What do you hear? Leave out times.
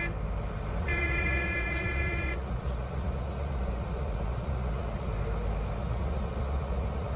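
Heavy diesel earthmoving machinery running steadily.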